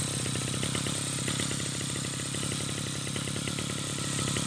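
Mitsubishi TU43 two-stroke brush cutter engine idling steadily, running smooth on a freshly replaced cylinder block and piston.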